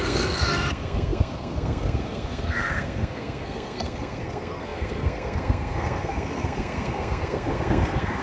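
A crow caws once, briefly, about two and a half seconds in, over a steady low rumble of wind on the microphone.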